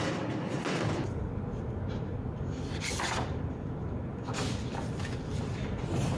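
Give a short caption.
Scattered handling noises: light clicks and knocks with several brief rustles, as of someone moving things about and handling paper.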